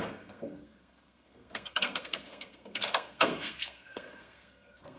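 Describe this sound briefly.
Irregular clunks, taps and scrapes of a URAS Third Dimension GT wing's metal mounting stands being handled and lined up on a car's trunk lid.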